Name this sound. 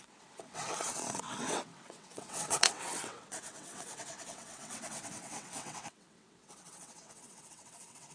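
pencil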